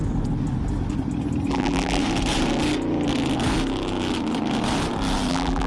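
Lifted GMC Sierra pickup's engine and exhaust running as the truck drives off, growing louder about one and a half seconds in.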